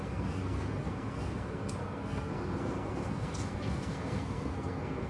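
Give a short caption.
Inside a city transit bus: a steady engine drone with a low hum, broken by occasional sharp rattles and knocks from the bus's fittings.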